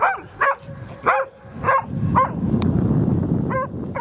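Rough Collie barking during play: a string of short, high barks, about two a second, pausing in the middle and starting again near the end.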